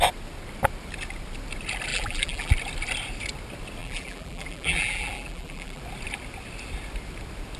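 Lake water lapping and splashing close to a camera at the water's surface. There is a sharp knock right at the start and lighter knocks about a half and two and a half seconds in.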